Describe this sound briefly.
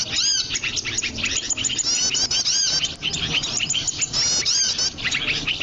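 Small-bird lure recording: many small songbirds chirping and twittering over one another in a dense, unbroken stream of quick high chirps. The sound is played to draw small birds in.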